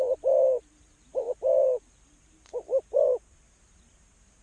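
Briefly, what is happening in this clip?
Spotted dove cooing.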